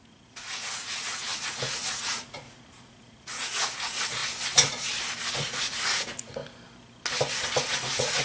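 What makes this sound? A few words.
paper towel rubbing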